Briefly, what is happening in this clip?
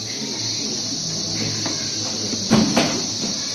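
Whiteboard duster rubbing across a whiteboard.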